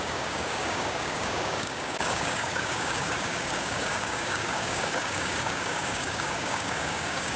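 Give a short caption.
Water rushing and splashing over the rocks of a small mountain forest stream, a steady loud hiss.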